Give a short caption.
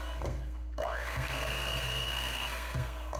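Electric hand mixer beating crumbled hard-boiled egg yolks and butter that has not fully softened in a stainless steel bowl. It runs in short bursts.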